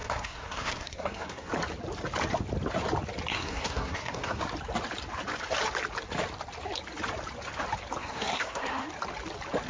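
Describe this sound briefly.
Lake water lapping and splashing against a floating dock, with scattered drips and splashes as a wet find is pulled up out of the water on a magnet rope.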